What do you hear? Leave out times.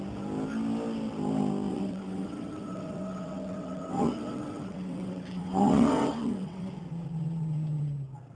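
Alfa Romeo Giulia Super's newly rebuilt four-cylinder twin-cam racing engine, heard from inside the cabin, revving up and dropping back over and over with gear changes.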